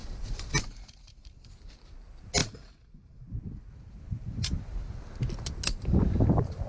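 Two shotgun shots about two seconds apart, the first about half a second in, from an over-and-under shotgun fired at crows flying over the hide. Toward the end, wind buffets the microphone with a growing low rumble, and a short shout comes at the very end.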